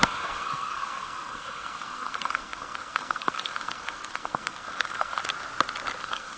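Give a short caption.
Raindrops ticking irregularly on a waterproof camera case over a steady, muffled hiss from riding a bicycle on wet streets.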